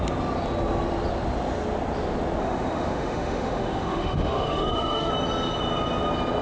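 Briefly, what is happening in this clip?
SEPTA Silverliner IV electric multiple-unit train rolling slowly into a station platform, a steady rumble of wheels on rail.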